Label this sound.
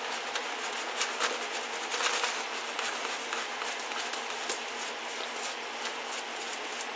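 shaving brush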